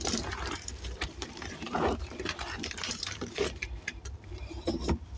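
Dyed gym chalk crumbled and squeezed by hand over a tub of loose chalk: irregular soft crunches and crackles, with dry rustling as pieces and powder fall.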